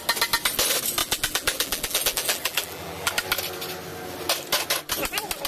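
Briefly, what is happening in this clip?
Rapid, irregular clattering and clinking of broken picture-tube TV glass and plastic shards being stirred and rummaged with a stick inside a woven plastic sack.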